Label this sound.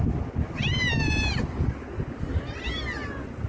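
cat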